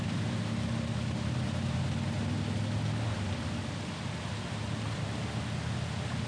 Martin Goodman Trail, Toronto, ON, Canada - WLD 2018: Unwin Ave.
Rustling poplar leaves, birds, cars crossing metal bridge, light aircraft.
18 July 2018